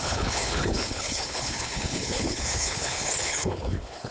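Radio-controlled 4WD off-road buggies racing on a grass and dirt track: a steady high motor whine and hiss with irregular low knocks and thumps, the loudest about half a second in.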